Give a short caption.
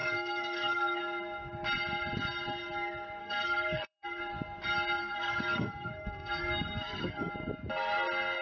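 Church bells ringing a peal, struck in quick succession so the ringing tones overlap.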